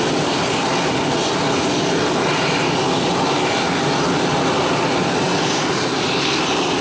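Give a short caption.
A line of F-16 fighter jets running their engines on the ground: a loud, steady jet noise with a thin, high whine over it.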